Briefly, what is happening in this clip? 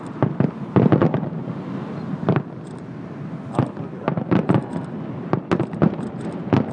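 Aerial fireworks shells bursting in an irregular series of sharp bangs, several coming in quick clusters, over a steady background rumble.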